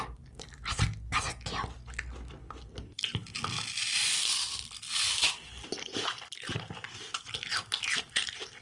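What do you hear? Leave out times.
Crisp raw apple being bitten and chewed close to the microphone: wet, crackling crunches. The chewing comes in two long loud spells.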